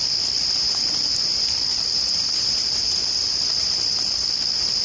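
Steady, faint, high-pitched insect chorus trilling without a break, with a few faint ticks.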